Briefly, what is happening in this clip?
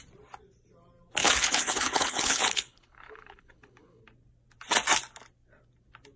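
Plastic water bottle being crinkled by hand in three bursts of crackling.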